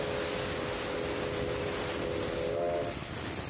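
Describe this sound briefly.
Steam whistle of a 1947 Baldwin 2-8-2 Mikado steam locomotive sounding one long blast of several notes together.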